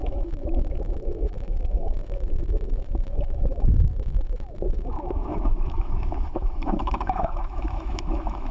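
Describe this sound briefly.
Muffled underwater sound picked up by a submerged camera: water sloshing and bubbling.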